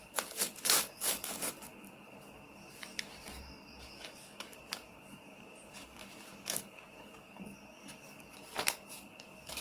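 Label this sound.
paper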